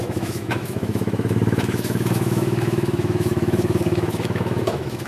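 A small engine running steadily with a rapid, even putter, fading near the end. A few sharp clicks sound over it.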